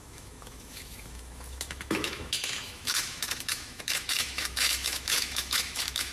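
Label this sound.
salt grinder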